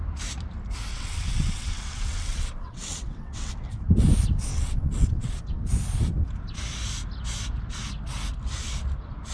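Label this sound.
spray can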